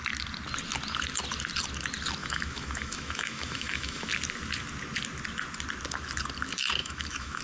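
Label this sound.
dog chewing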